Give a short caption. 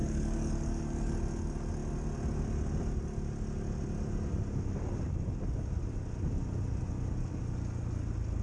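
ATV engine running at a steady cruising speed.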